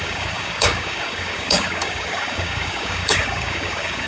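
Computer mouse clicks: four faint, sharp clicks spaced unevenly, the last a quick double.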